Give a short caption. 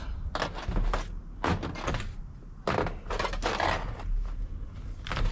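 Hand tools and hardware worked on a steel Unistrut rail.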